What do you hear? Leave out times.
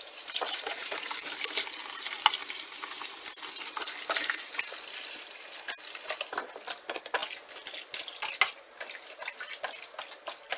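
Tap water running into a stainless steel sink while hands swish and squeeze salted napa cabbage leaves in the water, rinsing out the excess salt, with clatter from handling a plastic colander.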